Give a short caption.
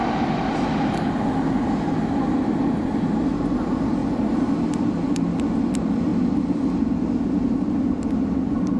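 Athens Metro electric train from the 1990s pulling away.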